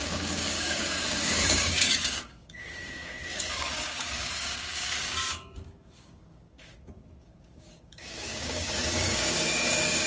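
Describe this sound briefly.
Cordless drill running a 1/4-inch twist bit through aluminum tubing to open up pilot holes: a steady motor whine in three long runs with short pauses between.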